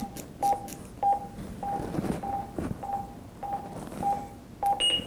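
AED trainer unit sounding its CPR metronome: short, evenly spaced beeps at about 100 a minute to pace chest compressions. Faint clicks come in the first second, and a single higher-pitched beep sounds near the end.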